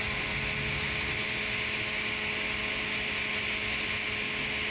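TIG welding arc on carbon steel pipe, run at 140 amps for a fill pass, hissing steadily, with a faint steady hum underneath.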